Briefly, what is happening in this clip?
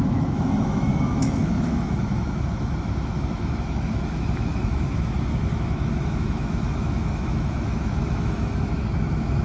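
An engine running steadily.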